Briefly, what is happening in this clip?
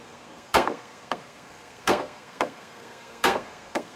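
Hammer blows on a timber frame.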